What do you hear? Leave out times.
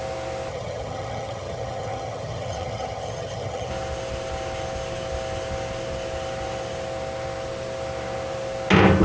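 A single-bevel yanagiba blade of Hitachi White #1 steel stroked back and forth on a water stone in two long runs of rapid strokes, over a steady hum.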